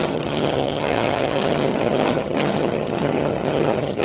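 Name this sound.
wind noise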